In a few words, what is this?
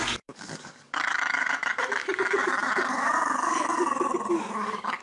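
dog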